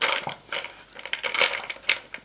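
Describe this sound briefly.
A dog eating dry food from a plastic slow-feeder bowl: rapid, irregular clicking and rattling as it noses the kibble out from between the bowl's raised bumps, the pieces knocking against the plastic.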